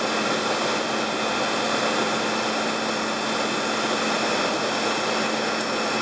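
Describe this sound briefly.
Steady cockpit noise of an airplane in descent on approach: an even rush of engine and airflow noise with a constant low drone and faint high whines.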